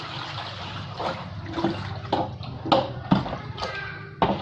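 A knife cutting along the body of a large snakehead fish: a series of short scraping strokes about every half second, after a stretch of steady hiss.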